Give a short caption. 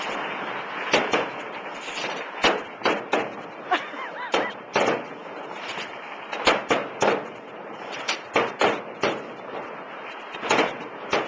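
Fireworks exploding at close range: a dense, irregular run of loud bangs over a steady crackle.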